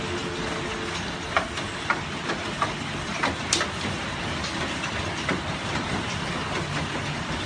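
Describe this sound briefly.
Hailstorm.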